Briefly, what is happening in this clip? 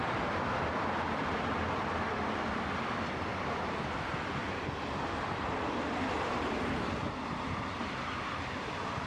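Road traffic.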